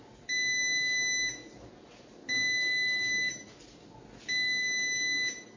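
Mini folding portable washing machine beeping three times, each beep a steady high tone about a second long, two seconds apart: the signal that its wash cycle has finished.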